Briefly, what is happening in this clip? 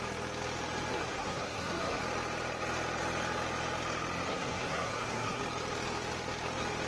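Sonalika DI 750 tractor's diesel engine running steadily under load as it pulls a two-bottom mouldboard plough through the soil.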